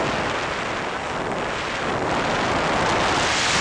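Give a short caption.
Loud rushing wind on the microphone of a camera riding on an FPV model plane in flight.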